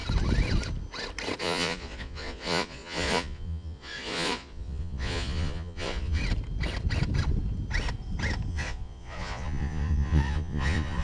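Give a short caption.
RC rock crawler's brushless motor and geared drivetrain running in short stop-start bursts, whining and grinding as it crawls over logs.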